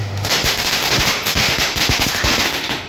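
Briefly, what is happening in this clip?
Ground spark-fountain firework going off.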